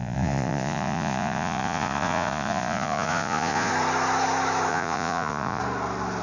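Ford F-150's 5.4-litre V8 held at high revs during a burnout, the rear tyres spinning and squealing on the asphalt. The engine note climbs quickly at the start, rises slowly to a peak a little past halfway, then drops near the end.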